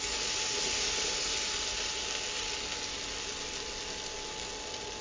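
Diced potatoes, onion and chile strips frying in oil in a pan, the potatoes beginning to brown: a steady sizzle that slowly fades.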